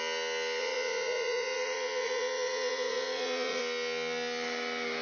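Ibanez JS1CR electric guitar through a distorted amp, one long note sustained at a steady pitch.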